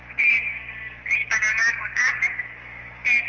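A person talking; the words are not made out.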